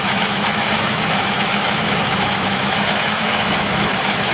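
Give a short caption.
Eschlböck Biber 84 wood chipper and its drive engine running at a steady speed, with an even, unchanging hum.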